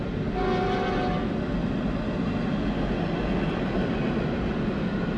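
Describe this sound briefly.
Freight train of covered hopper cars rolling past: a steady rumble and rattle of wheels on rails.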